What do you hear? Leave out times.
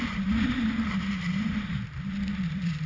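Snowboard sliding and carving over packed snow, the edge scraping, with wind buffeting the camera microphone.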